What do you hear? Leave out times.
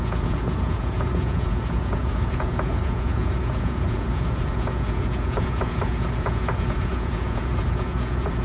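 Fine 0000 steel wool rubbed by hand over the repaired bite plate of a metal mouthpiece: a faint, steady scratchy rubbing, the smoothing stage after 600-grit paper.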